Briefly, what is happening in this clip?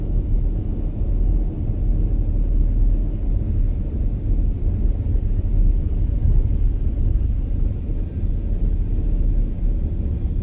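Steady low rumble of a moving vehicle, its road and engine noise even throughout.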